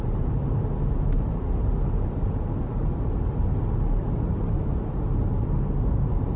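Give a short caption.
Road and engine noise inside a moving car's cabin: a steady low rumble, with a couple of faint clicks.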